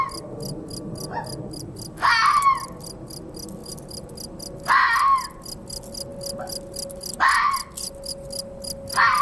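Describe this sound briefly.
A red fox barking.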